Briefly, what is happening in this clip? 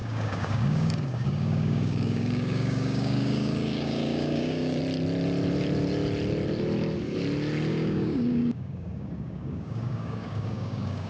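Off-road competition cars driving hard, one run after another. Each engine's pitch climbs as it accelerates and drops back at each gear change.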